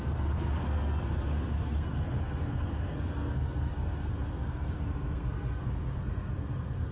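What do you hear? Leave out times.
Diesel freight locomotive running past under power.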